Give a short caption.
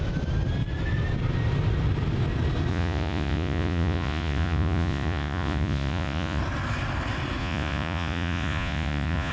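Airbus A321's twin jet engines at takeoff power during the takeoff roll.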